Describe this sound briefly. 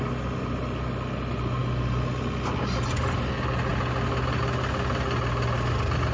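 Diesel engines of a Swaraj 742 XT tractor and a JCB 3DX backhoe loader running steadily.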